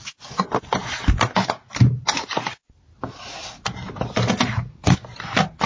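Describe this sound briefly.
Order-packing handling sounds: plastic bags and packaging rustling and crinkling.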